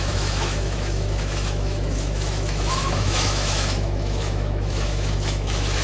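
Steady low hum, with faint rustling of plastic bags and one short high chirp about three seconds in.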